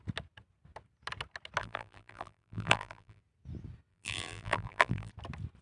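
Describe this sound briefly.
Handling noise from a plastic-bottle fish trap and its plastic bag: crinkling, knocking and tapping as the trap is opened and emptied. Water spills out, and a catch of eel-like fish wriggles and flops on the grass.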